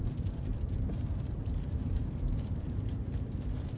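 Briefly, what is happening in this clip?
Rain striking a car's windshield and roof, heard inside the moving car's cabin, over the steady rumble of engine and tyres on the highway.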